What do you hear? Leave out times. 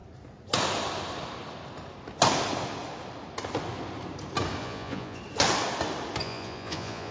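Badminton rally.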